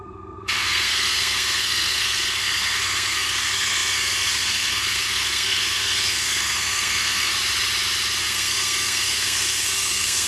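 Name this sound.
airbrush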